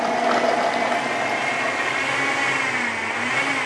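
Vitamix blender running steadily, its motor whining as it blends a liquid mix of cream, egg yolks and fruit; the pitch wavers a little near the end and starts to fall away as it winds down.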